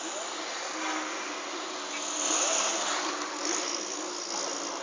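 Road traffic noise: a steady hiss of vehicles that swells louder for about a second around the middle.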